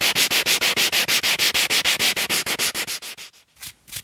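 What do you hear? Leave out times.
Hand sanding.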